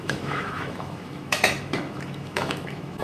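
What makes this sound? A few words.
spoon stirring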